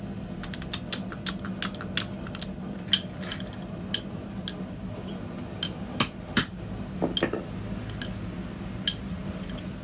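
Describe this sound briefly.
Hot steel bar being worked in a steel pin-type bending jig.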